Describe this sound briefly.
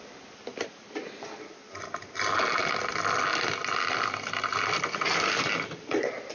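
Model railway locomotive's small electric motor and gears whirring as it runs along the track.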